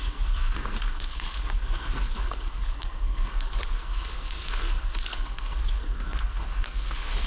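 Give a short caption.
Windsurf board gliding slowly over light chop, water splashing and hissing at the bow, with occasional small slaps against the hull. A steady low rumble of wind on the microphone runs underneath.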